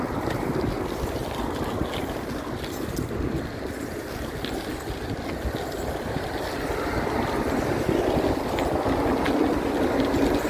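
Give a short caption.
Wind rushing over a phone's microphone as a cyclist rides along a street.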